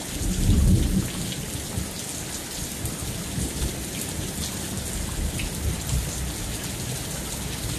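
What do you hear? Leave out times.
Thunderstorm: steady heavy rain hissing throughout, with low rolls of thunder.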